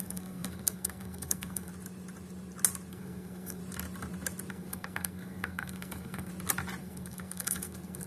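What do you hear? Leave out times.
A cockatiel pecking and prying at the plastic keys of a laptop keyboard and stepping across them, making irregular clicks and taps like uneven typing. A steady low hum runs underneath.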